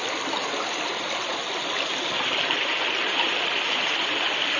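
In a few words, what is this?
stream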